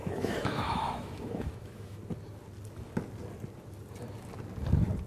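Flour pouring from a plastic tub into a wooden dough trough, a soft hiss about half a second in, while dough is mixed by hand with faint scattered soft taps and rustles.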